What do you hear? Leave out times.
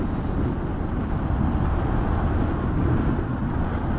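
Motorcycle riding at a steady cruising speed: a constant low rumble of wind buffeting the action camera's microphone over the engine and tyre noise.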